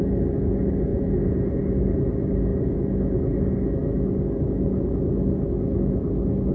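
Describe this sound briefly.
A stationary vehicle's engine idling steadily: a low rumble with a constant hum. The low rumble swells a few times as other traffic moves through the junction.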